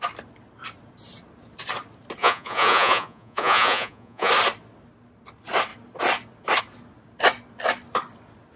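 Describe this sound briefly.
A sheet of sandpaper rubbed by hand along the edges and corners of an unfinished wood panel, smoothing the rough cut edges.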